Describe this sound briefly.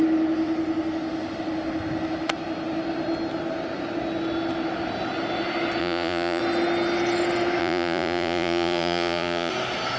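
Air Europa Airbus A330's jet engines running at low power as the airliner taxis on the runway: a steady drone with a held whining tone.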